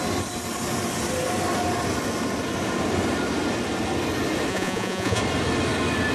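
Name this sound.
freight train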